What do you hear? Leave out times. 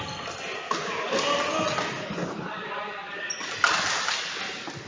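Ball hockey play on a gym's hardwood floor: sharp clacks of sticks striking the ball and the floor, echoing through the large hall.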